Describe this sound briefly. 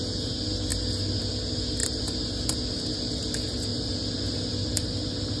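A steady machine-like hum with a constant high whine.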